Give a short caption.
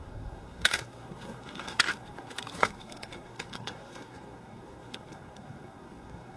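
Plastic case of a Casio fx-7700GE graphing calculator being smashed: scattered sharp cracks and knocks.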